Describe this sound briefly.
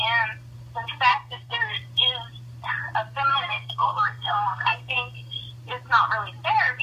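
A person talking throughout in a thin, narrow-band voice, as heard over a telephone line, with a steady low hum underneath.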